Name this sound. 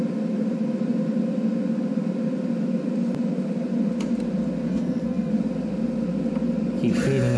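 wire feeder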